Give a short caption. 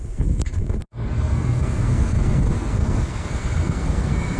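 Road traffic noise.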